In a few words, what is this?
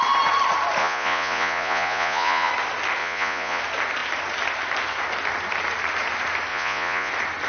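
audience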